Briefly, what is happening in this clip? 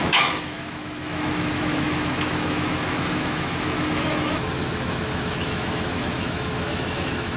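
Caterpillar 320D tracked excavator's diesel engine running under load.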